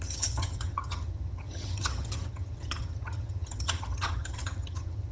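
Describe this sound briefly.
Metal dog tags on a German Shepherd's collar clicking and jingling as she chews them in her mouth.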